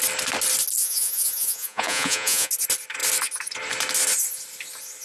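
Aerosol can of VHT high-heat spray paint hissing in a series of short bursts, laying light coats of base coat onto a steel exhaust header.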